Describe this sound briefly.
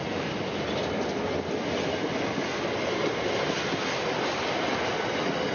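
Container freight train wagons rolling past close by: a steady loud rumble of steel wheels on the rails, with a faint high wheel squeal at times.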